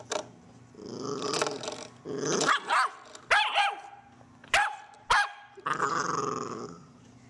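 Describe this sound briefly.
A puppy growling and barking.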